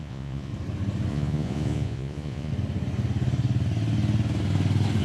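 Motorcycle engine running, growing louder in the second half.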